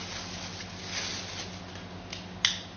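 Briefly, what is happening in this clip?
Packaging of a mini milk frother being opened and the frother taken out.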